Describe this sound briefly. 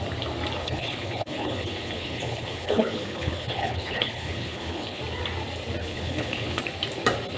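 Chana dal masala vadas deep-frying in hot oil in a kadai.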